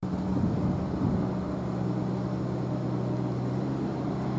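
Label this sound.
vehicle engine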